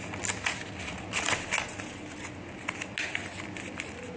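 A sheet of paper being folded and pressed flat by hand: scattered short crackles and rustles of the paper, the sharpest about three seconds in.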